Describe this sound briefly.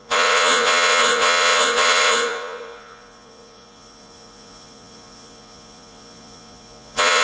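Fire alarm gong ringing out a coded signal: quick runs of four or five strokes, each ring dying away between runs.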